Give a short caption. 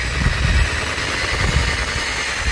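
Electric rotary polisher with a foam pad running against mattress fabric: a steady motor whine that wavers in pitch as the pad is pressed and moved.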